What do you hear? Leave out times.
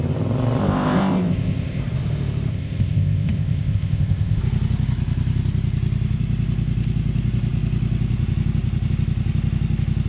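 Yamaha MT-07 parallel-twin engine idling loudly through a cheap aftermarket slip-on exhaust.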